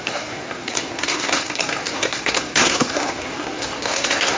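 Small plastic toy wrappers and a paper checklist crinkling and crackling in children's hands as blind-bag toys are unwrapped, in faint, scattered crackles.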